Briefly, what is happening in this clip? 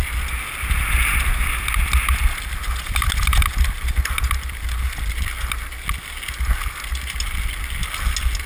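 2007 Trek Top Fuel mountain bike descending a rough gravel trail at speed.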